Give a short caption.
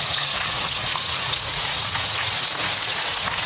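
Whole masala-coated stuffed chicken frying in hot oil: a loud, steady sizzle with dense crackling.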